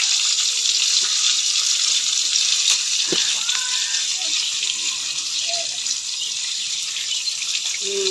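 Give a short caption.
Tomato, garlic and cumin masala sizzling in a pot over a wood fire.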